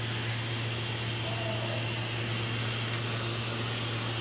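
Steady low hum under an even, fan-like rush of air from shop machinery running at idle.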